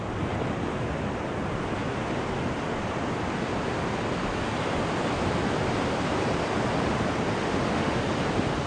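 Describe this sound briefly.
Ocean surf breaking on a sandy beach, a steady wash of noise that slowly swells and eases.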